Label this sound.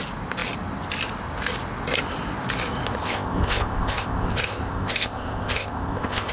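pepper grinder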